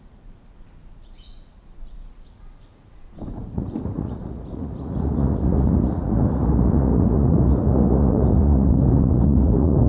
Soundscapes > Nature
thunder2 PDA
This recording features the rumble of distant thunder lasting several seconds, accompanied by light, barely perceptible rain. Recorder: Zoom H4n, August 2025.